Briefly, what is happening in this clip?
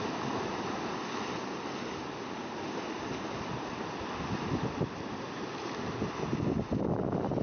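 Lake waves crashing and washing over a rocky shore.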